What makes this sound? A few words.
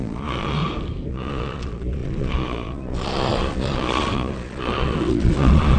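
breathing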